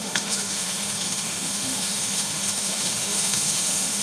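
Flour-dredged anchovies sizzling in hot oil in a frying pan as more fish are laid in: a steady hiss, with a few sharp pops near the start.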